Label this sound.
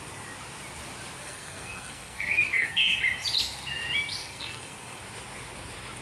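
bird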